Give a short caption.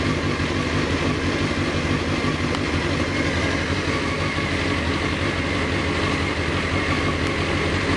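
1991 Honda CBR600F's 600 cc inline-four engine idling steadily.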